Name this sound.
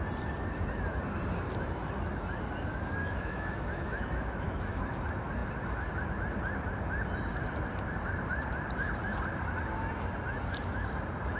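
animal calls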